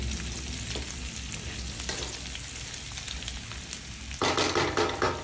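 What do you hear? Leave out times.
Sliced onions and pork belly frying in a stainless steel wok, sizzling steadily while a wooden spatula stirs and scrapes them, with scattered knocks of the spatula on the pan.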